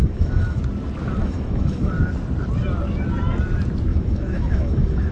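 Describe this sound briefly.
Wind rumbling on the microphone, a steady low buffeting with scattered faint clicks through it.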